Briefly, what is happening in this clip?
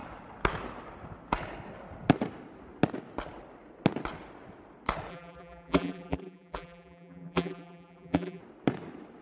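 Professional aerial fireworks bursting overhead.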